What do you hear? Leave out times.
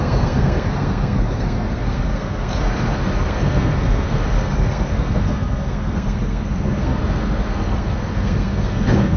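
Combine harvester running steadily, a loud continuous engine and machinery drone.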